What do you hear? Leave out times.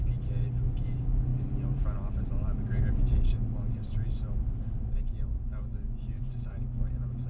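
Steady low cabin rumble of a Chevy Silverado Trail Boss pickup on the move, from its 5.3-litre V8 and road noise, under a man's voice.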